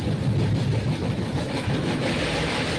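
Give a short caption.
Train running along the rails.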